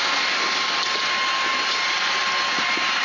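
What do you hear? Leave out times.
Cordless wet-and-dry vacuum floor washer running steadily on a wooden floor: an even rush of air under a high motor whine.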